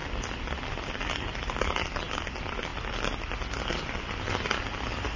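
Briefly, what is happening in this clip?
Rain falling on a wet street, an even hiss with many small drop ticks.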